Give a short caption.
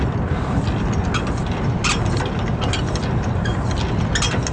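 Flatbed trailer's landing gear being hand-cranked.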